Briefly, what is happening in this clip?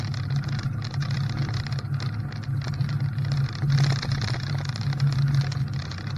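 Steady low drone of a moving vehicle, engine and road noise running on without a break.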